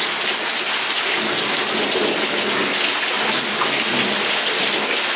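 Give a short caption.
Heavy rain pelting a screened pool enclosure, a steady hiss.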